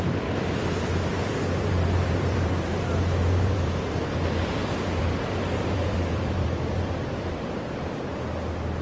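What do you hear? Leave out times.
Rough waves and surf churning in an ocean inlet, with wind buffeting the microphone and a steady low rumble underneath.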